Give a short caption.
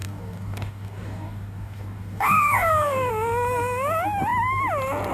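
Newborn Weimaraner puppy, three days old, whining in a long, wavering 'singing' croon.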